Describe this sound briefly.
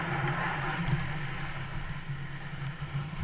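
Canoe carried upside down overhead on a rocky portage trail: footfalls and bumps of the hull come through as an uneven low thumping.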